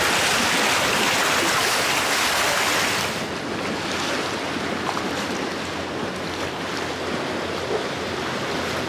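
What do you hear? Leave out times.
Seawater rushing and splashing along the hull of a sailing catamaran under way, with wind buffeting the microphone.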